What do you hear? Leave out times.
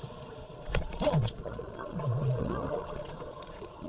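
Underwater bubbling and gurgling from a scuba diver's exhaled air bubbles.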